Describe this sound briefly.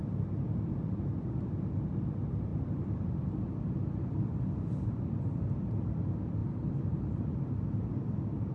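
Airliner cabin noise in flight, heard from a window seat: a steady, low rush of the jet engines and airflow.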